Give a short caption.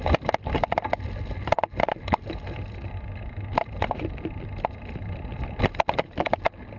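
Irregular clatter of knocks and rattles from a moving bicycle and its mounted Garmin VIRB action camera jolting over bumps in the path, over a low rumble of tyres and wind.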